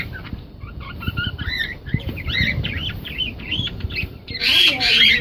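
Small parrots chirping and chattering with quick warbled calls, with one louder, harsher squawk about four and a half seconds in. Faint light taps sound underneath.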